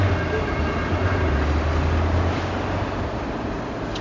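A low droning rumble that sinks slightly in pitch and dies away about three seconds in, over a steady background hiss.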